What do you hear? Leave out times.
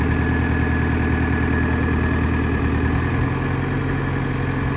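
Tractor diesel engine with a newly fitted turbocharger running steadily.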